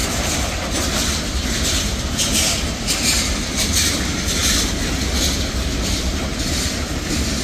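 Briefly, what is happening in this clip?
Freight cars of a mixed manifest train rolling past close by: a loud, steady rumble with the wheels clicking over the rail joints.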